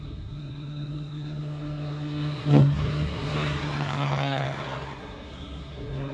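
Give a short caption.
Align T-Rex 700X electric RC helicopter in flight at about 2000 rpm headspeed.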